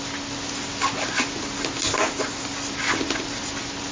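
A few light clicks and taps of small metal camera-lens parts being handled on a work mat, the sharpest two in quick succession about two seconds in, over a faint steady hum.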